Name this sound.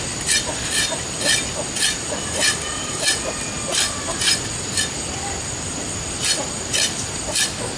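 hand tool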